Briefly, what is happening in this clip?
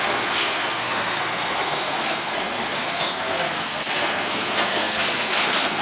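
Heavily loaded cargo trucks driving over a railway level crossing: steady engine and tyre noise.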